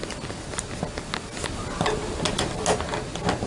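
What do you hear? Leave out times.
Scattered small clicks and knocks at irregular intervals over a faint hiss.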